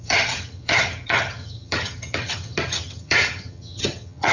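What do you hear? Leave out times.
Kitchen knife chopping a fresh tomato on a wooden cutting board.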